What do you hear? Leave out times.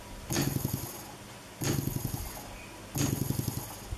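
A model free-piston Manson hot-air engine being worked by hand: two soft knocks.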